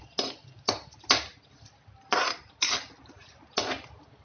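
Metal spatula scraping against a kadai while stirring cashews, almonds and raisins frying in oil. About eight short strokes, irregularly spaced with brief pauses.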